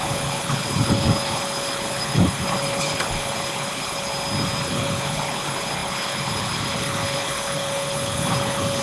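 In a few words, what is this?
vacuum cleaner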